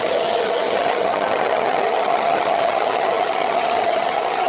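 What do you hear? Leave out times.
Coupled E5 and E3 series Shinkansen 16-car train pulling out past the platform. It makes a steady, loud rumble of wheels and running gear, with a constant hum running through it.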